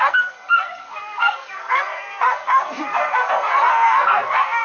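Several boar-hunting dogs yelping and baying in quick, overlapping high calls, with one longer drawn-out yelp near the end.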